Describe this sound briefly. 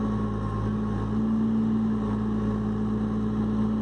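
New Holland backhoe loader's diesel engine running steadily as the backhoe arm digs.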